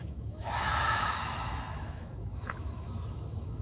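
A man taking one slow, deep breath through the mouth, lasting about a second and a half and starting about half a second in, with faint crickets chirping behind it.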